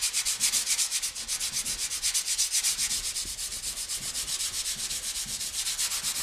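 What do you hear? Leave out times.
Sandpaper held flat under the hand, sanding primer over body filler on a car body panel in quick back-and-forth, crisscrossing strokes.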